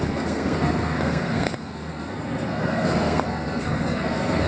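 Engine and road noise of a moving road vehicle heard from inside the cabin: a steady low rumble, with a couple of light knocks.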